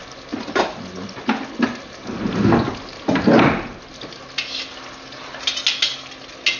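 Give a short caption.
Crappie fillets frying in hot oil in a pot on the stove, a steady sizzle with several louder bursts of bubbling and clatter.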